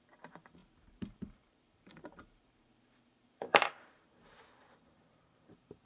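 Scattered small metal clicks and knocks as a thread tap is fitted into a keyed drill chuck and set over an aluminium part, with one sharp clank, the loudest sound, about three and a half seconds in.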